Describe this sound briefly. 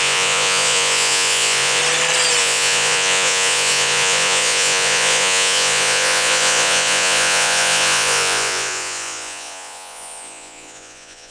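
Angle grinder with a flap disc running, its motor whine dipping and wavering in pitch as the disc is pressed onto the cut edges of a metal plate to dress them smooth.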